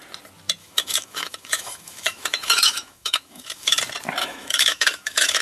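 Large twist drill bit turned by hand against the edge of a drilled hole in a sheet-steel bracket, deburring it: irregular metallic scrapes and clicks, the loudest a little under three seconds in.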